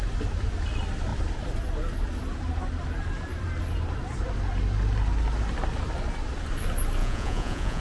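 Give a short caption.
Street ambience.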